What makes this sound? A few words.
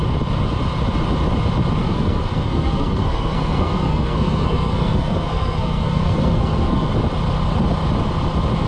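motorcycle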